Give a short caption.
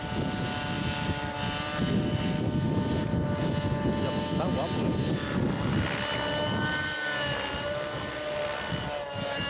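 Radio-controlled helicopter flying aerobatics: a steady whine from its motor and rotor that wavers up and down in pitch as it manoeuvres.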